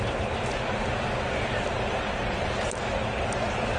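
Ballpark crowd murmuring steadily, with one sharp pop about three seconds in: a pitch smacking into the catcher's mitt for a strike.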